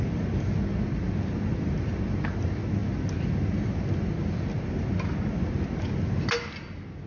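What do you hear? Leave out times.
Workshop press forcing the hub and wheel bearing out of a brake disc, with a steady low mechanical drone while the load builds.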